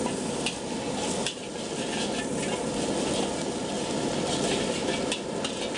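Egg sizzling in a large steel wok while a metal spatula stirs and scrapes it, with several sharp clinks of the spatula against the wok.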